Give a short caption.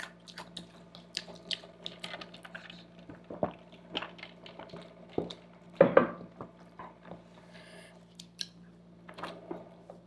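Close-miked eating sounds of pasta being chewed, with scattered clicks and scrapes of forks on the foil-lined table and a couple of louder mouth-noise bursts.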